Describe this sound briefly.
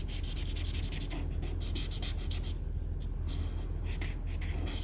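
Alcohol marker's felt nib rubbing across drawing paper in repeated shading strokes, in stretches with short pauses between, over a steady low hum.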